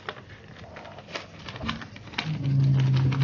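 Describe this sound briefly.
Sheet of paper being folded and creased by hand into an origami model: scattered sharp crackles and rustles of the paper.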